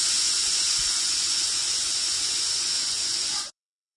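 Steam hissing steadily out of an aluminium pressure cooker's weight valve, held up with a metal utensil to release the pressure after the rice has cooked. The hiss stops abruptly near the end.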